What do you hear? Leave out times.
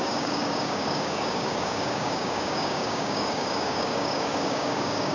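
Outdoor spring ambience.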